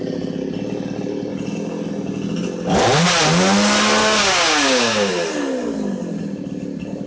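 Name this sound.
chainsaw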